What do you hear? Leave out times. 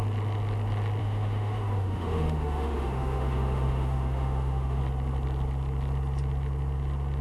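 Honda Civic Type R EP3's K20A four-cylinder engine droning steadily at motorway speed, heard inside the cabin over tyre and road noise.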